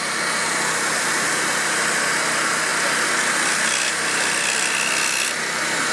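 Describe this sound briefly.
Pégas scroll saw running steadily without cutting, its blade stroking up and down, while the sawn wooden figure is handled and its waste pieces are broken and rubbed away, adding light wooden rubbing and crackling now and then.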